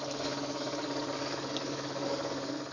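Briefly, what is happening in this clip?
Metal lathe running steadily with its chuck spinning, a drill in the tailstock boring into a pre-hardened 4140 steel disc.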